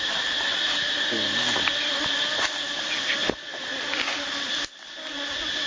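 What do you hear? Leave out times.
A steady, high insect drone, with a few short knocks and handling thuds over it.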